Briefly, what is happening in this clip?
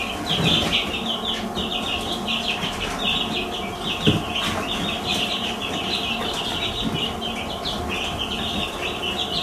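A group of domestic chicks peeping continuously, many short high cheeps overlapping without a break.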